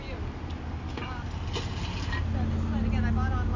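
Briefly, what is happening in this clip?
A motor vehicle's engine passing on the street.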